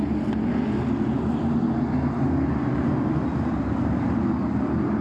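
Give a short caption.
Several F1 stock cars' V8 engines racing together on a short oval, loud throughout, their engine notes rising and falling again and again as the cars accelerate and lift off round the bends.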